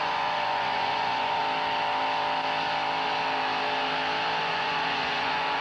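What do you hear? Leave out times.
Supercharged engine of a modified pulling truck at full throttle, hauling a weight-transfer sled.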